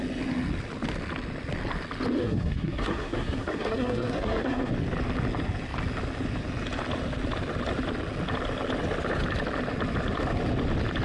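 Specialized Stumpjumper Evo mountain bike descending a rocky trail: tyres running over loose rock, with a steady rumble of wind on the microphone. Frequent small clicks and rattles come from the bike over the rough ground, one sharper knock about two and a half seconds in.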